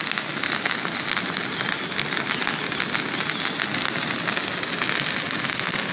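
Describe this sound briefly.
Brush fire burning in a stone fire ring: a steady crackle with many irregular sharp pops over a soft hiss.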